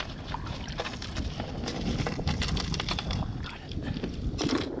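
Wind buffeting the microphone over water beside a kayak, with a run of small clicks and taps as fishing gear is handled on the kayak's deck, and one sharp knock about four and a half seconds in.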